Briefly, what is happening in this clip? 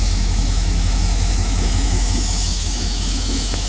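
EMD GL18B diesel locomotive's V8 645 engine running with a low, rapid throb in heavy rain.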